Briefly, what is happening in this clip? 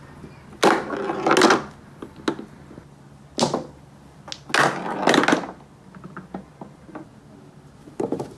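Small balls on a tabletop mini pool table clacking together and knocking against the rails as a cat bats them with its paw, in about nine short bursts with pauses between.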